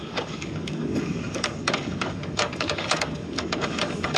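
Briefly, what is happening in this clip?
Handling noise from work on a grain-bin fan control box: a long run of scattered clicks, taps and rubbing as wires are fitted.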